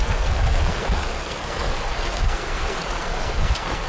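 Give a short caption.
Shallow rocky river flowing and rippling over stones in a steady rush, with a low, uneven rumble underneath.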